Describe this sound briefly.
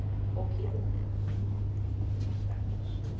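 A steady low hum with indistinct voices of people talking in the background, and a few light clicks.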